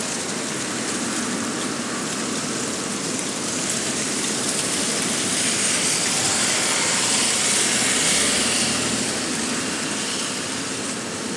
Brabanter Str., Köln, Deutschland - Storm Eunice
Storm Eunice recorded with the small Roland Wearpro Mics which have spent the last 18 months outside in front of my window. No doubt the greatest fun to be had for under 10 euros.
Nordrhein-Westfalen, Deutschland, 18 February 2022